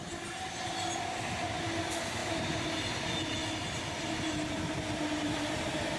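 A Sydney Tangara (T set) double-deck electric train passing close by at speed. It gives a steady rush of wheels on rail with a held, slowly falling whine.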